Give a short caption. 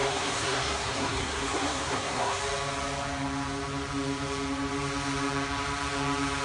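Large multirotor drone, a Freefly Alta carrying a 1000 W LED light bar, hovering overhead: a steady propeller hum made of several held tones.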